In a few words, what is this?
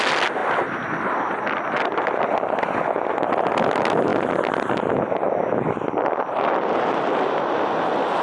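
wind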